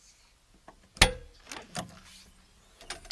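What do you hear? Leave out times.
Clicks and knocks of a key going into a tractor's ignition.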